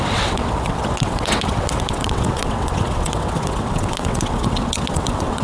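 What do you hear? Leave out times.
Small campfire of split oak burning, crackling with scattered sharp pops at irregular intervals over a faint steady background.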